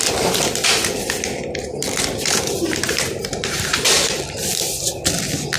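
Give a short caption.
A sheet of paper being folded and handled by hand: irregular short rustles and crinkles as it is creased into a rocket shape, over a steady low background hum.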